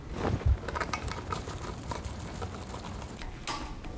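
Light, scattered clicks and taps of a pump's coupling guard being fitted by hand and its screws driven with a Torx screwdriver, with one sharper click near the end.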